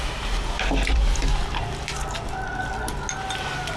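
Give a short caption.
Chopsticks clinking irregularly against ceramic bowls and plates during a meal, with a few clinks that ring briefly.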